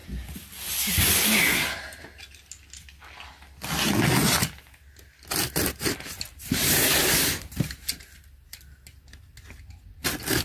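Utility knife slitting the packing tape on a cardboard box: three drawn-out tearing, scraping strokes a few seconds apart, then a quick run of sharp clicks and rustles near the end as the cardboard flaps are handled.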